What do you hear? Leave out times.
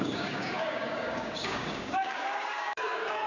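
A basketball being bounced and players' voices echoing in a gym during a game.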